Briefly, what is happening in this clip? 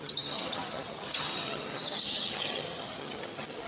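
Basketball bouncing on a gym floor during a game, with short high squeaks from sneakers and voices in the hall.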